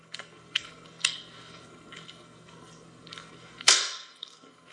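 A steady low hum with a few faint clicks, then one loud sharp crack about three and a half seconds in that fades quickly, and a smaller click a second later.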